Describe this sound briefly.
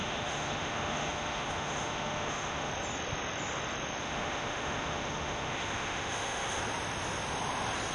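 Crickets chirping steadily in an even, high-pitched pulse.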